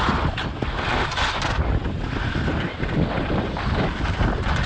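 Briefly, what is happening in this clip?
Skis scraping and chattering over icy, hard-packed snow on a downhill run, a continuous hiss that swells and fades with each turn, with wind buffeting the microphone.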